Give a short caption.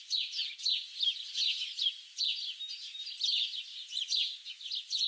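Farmyard birds.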